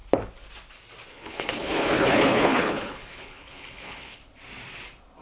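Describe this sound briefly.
Sheet of 3/4-inch OSB tongue-and-groove subflooring being handled and set down on a stack of sheets.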